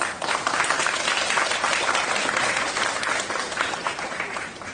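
Audience applauding: a burst of dense clapping that begins at once, holds for about four seconds and then tapers off near the end.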